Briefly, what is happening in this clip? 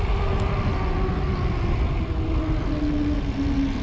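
Wind rushing over the microphone and tyre noise from a mountain bike rolling fast down an asphalt road.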